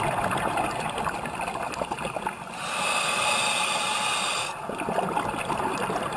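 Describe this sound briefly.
Scuba diver breathing through a regulator underwater.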